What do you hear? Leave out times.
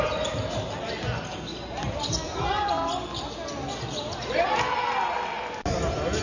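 Live sound of an indoor basketball game: the ball bouncing on the court as players dribble, with players' voices calling out and echoing around the hall.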